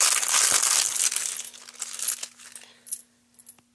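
Small clear plastic zip bag crinkling as it is handled and opened, fading out after about two and a half seconds. Then a few light clinks near the end as small metal bat charms tip out into a palm.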